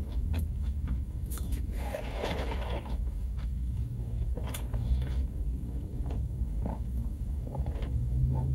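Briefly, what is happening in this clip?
Close-up chewing of McDonald's chicken nuggets and fries, with many small mouth clicks.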